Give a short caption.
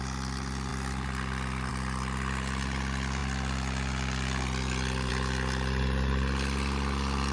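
Diesel tractor engines of a Swaraj 855 and a New Holland 3630 running hard at steady revs, pulling against each other in a chained tug-of-war. A steady engine drone.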